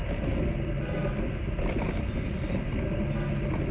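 Steady low rumble of a motorbike ride through town traffic: engine and road noise heard from the moving bike.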